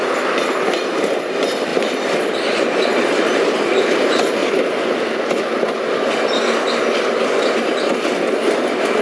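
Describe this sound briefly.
Steady, loud rumbling noise of a vehicle in motion.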